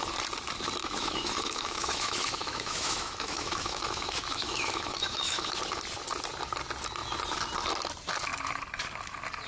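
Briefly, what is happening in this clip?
Plastic toy auto-rickshaw's wheels rolling and scraping along a rough concrete wall, with many small rattling clicks.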